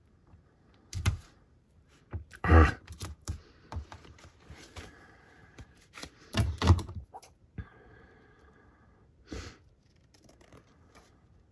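Paper sack scraps being handled and folded: scattered rustles and light clicks a second or a few seconds apart.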